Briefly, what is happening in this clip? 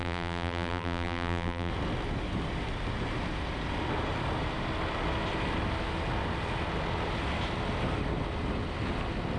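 Wind buffeting the microphone on a moving motorbike, with a steady low engine hum under it, as it rides along a road.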